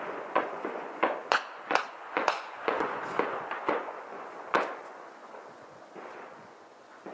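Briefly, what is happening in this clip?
Gunfire in an urban firefight: many irregular shots, some in quick runs, echoing between buildings.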